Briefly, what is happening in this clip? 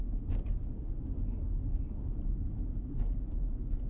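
Road and engine noise of a moving car heard from inside the cabin: a steady low rumble, with frequent small clicks and rattles.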